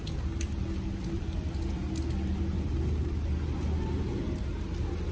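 Rain falling on wet paving, with scattered drops ticking on an umbrella overhead, over a steady low rumble.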